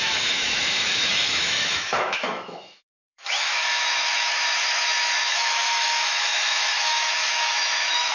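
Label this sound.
power tools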